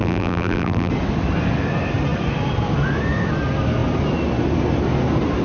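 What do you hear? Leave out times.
Steady wind rushing over the microphone, with faint distant voices now and then.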